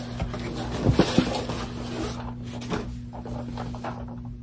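Plastic and paper packaging rustling and crinkling as a boxed item is pulled out of its wrapping, with a few sharp handling knocks about a second in; the rustling dies down after about two seconds, leaving a steady low electrical hum.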